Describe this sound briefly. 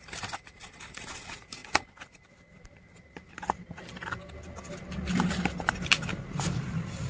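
Folded paper flaps being opened and handled.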